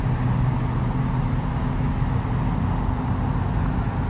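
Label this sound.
excavator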